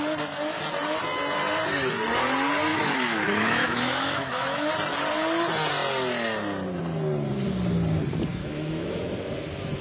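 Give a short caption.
Old Toyota car doing donuts: its engine revs up hard and is held at high revs, the pitch wavering, while the rear tyres spin and squeal on the loose surface.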